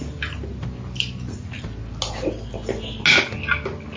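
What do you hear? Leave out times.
Close-miked mouth sounds of chewing rice and soto betawi.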